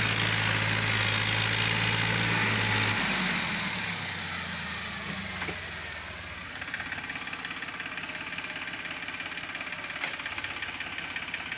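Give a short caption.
Powertrac tractor's diesel engine running under load as it drags a rotary tiller through a flooded paddy field.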